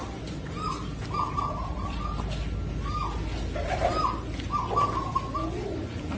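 Fancy pigeons cooing: a string of short, arched calls, repeated about once or twice a second, with lower, deeper coos joining in the second half.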